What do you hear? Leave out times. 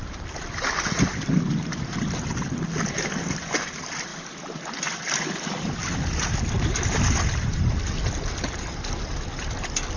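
Wind buffeting the microphone in uneven gusts, with small lake waves lapping at the rocky shore.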